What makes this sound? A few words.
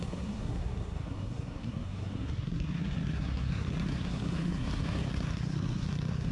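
ATV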